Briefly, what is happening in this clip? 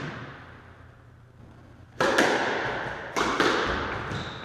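Squash rally.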